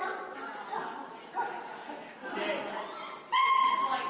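A dog giving one loud, high-pitched yelp near the end, over voices talking in a large indoor arena.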